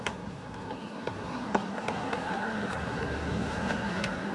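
Scattered light clicks and taps as a hand tool and ribbon cables are handled among the circuit boards of an opened keyboard, about nine in all. They sit over a steady background hum, and a faint thin whine comes in about two seconds in and runs until near the end.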